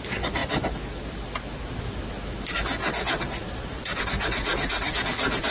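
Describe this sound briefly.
Coloured pencil shading on sketchbook paper.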